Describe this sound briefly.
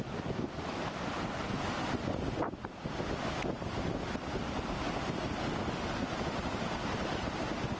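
Floodwater rushing and churning through a breach in a road embankment: a loud, steady rush of turbulent water, with wind buffeting the microphone.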